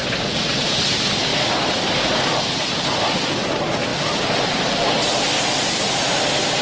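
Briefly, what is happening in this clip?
Large wood fire burning while fire hoses spray water onto it.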